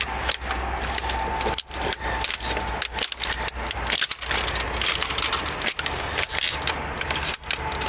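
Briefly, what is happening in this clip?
Plastic fax machine being crushed under leather riding boots: a rapid, irregular run of cracking, snapping and crunching as the casing and inner parts break, over a steady low hum.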